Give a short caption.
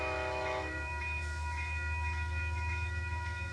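A Metro-North train's diesel locomotive runs with a steady low rumble and a steady whine.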